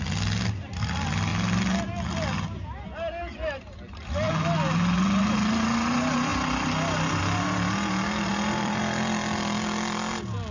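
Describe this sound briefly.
Demolition-derby pickup truck engines revving repeatedly.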